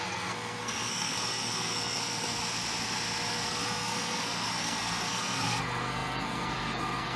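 Polyurethane foam injection gun at a hole in a concrete driveway slab, hissing with a high-pitched whine as foam is pumped under the slab to lift it. The hiss starts about half a second in and cuts off suddenly about five and a half seconds in, over a steady low machine hum.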